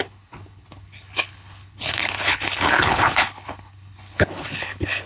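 A paper page of a picture book being turned by hand. It makes a swishing rustle for about a second and a half, with a few light taps of handling before it.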